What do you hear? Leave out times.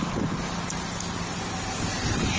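Road traffic passing by: four vehicles go past one after another, each swelling and fading with a falling pitch as it passes.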